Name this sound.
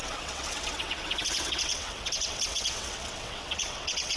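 bird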